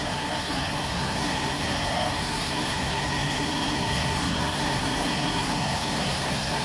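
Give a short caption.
Isuzu diesel engine of a trailer-mounted construction heater idling steadily.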